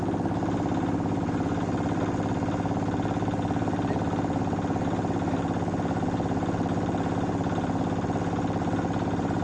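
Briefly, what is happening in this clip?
Old 8 hp diesel engine running steadily, driving a kiskisan rice mill as rice is milled.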